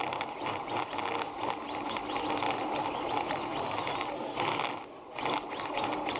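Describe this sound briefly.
Radio-controlled car's motor and drivetrain running at speed, heard from on board the car: a continuous busy clatter with a whine that rises and falls.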